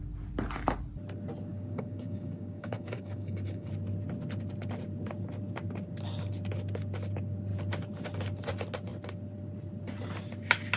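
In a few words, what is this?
food handling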